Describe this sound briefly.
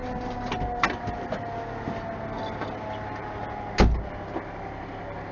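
Parked fire apparatus running, heard from inside the cab: a steady low hum under several thin tones that slide slowly downward, with a few sharp knocks.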